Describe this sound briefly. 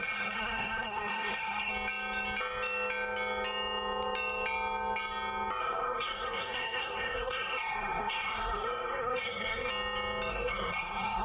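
A set of hanging church bells rung in the Russian manner, their clappers pulled by ropes, in a continuous festive peal of many overlapping strokes of bells at different pitches.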